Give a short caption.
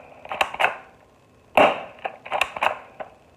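Double Eagle P169 spring airsoft pistol being cocked and fired over and over: the plastic slide racked back and let go with a rattling clack, and a sharp snap as the trigger releases the spring.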